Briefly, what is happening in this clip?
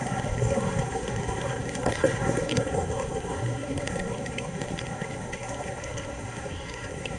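Muffled underwater rush heard through an action camera's waterproof housing.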